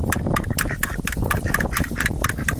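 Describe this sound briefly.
A spoon beating eggs in an enamel bowl.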